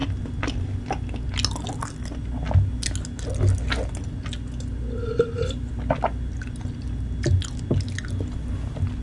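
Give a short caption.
A person chewing and biting spicy tteokbokki rice cakes, with many irregular sharp clicks, some of them chopsticks tapping the bowl.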